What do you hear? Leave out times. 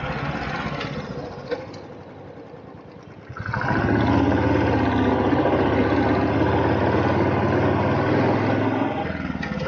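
A two-wheeler's engine running steadily under way, with road and wind noise.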